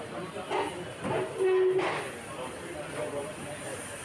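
Indistinct voices of people talking in the room over a steady background hiss, with one voice held on a longer sound near the middle.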